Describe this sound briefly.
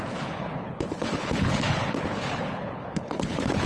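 Consumer firework cakes firing aerial shells in a dense, continuous barrage: rapid bursting reports one after another, with crackle running through.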